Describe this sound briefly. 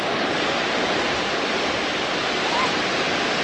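Steady rush of surf breaking and washing up along a sandy beach.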